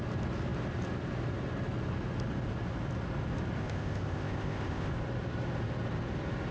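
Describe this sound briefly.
Steady road and engine drone heard inside a moving vehicle's cabin at highway speed, with a constant low hum under the tyre noise.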